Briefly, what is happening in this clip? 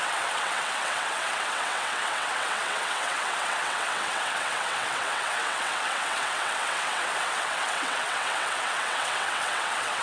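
Heavy thunderstorm rain falling hard and steadily on the roof, with water pouring over an overflowing gutter.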